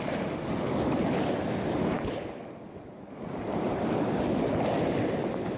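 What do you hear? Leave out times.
Whitewater rapids rushing and splashing over the bow of an inflatable kayak as it runs through them.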